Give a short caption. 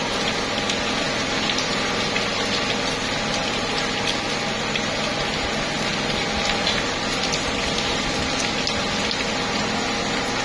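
Steady light rain falling on tree leaves.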